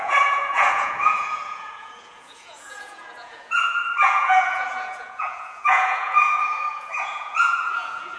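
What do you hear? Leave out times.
A dog barking repeatedly and excitedly in high-pitched barks, echoing in a large hall, in three bouts with short lulls between them.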